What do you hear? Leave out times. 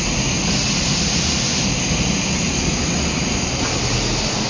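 Gema powder-coating booth during a colour change.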